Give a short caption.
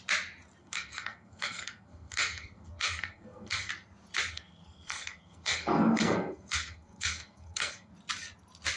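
Kitchen knife slicing green chillies on a plastic cutting board.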